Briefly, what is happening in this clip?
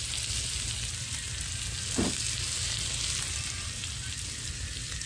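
Mujair (tilapia) fish sizzling on a ridged grill plate over a gas stove burner: a steady, even hiss.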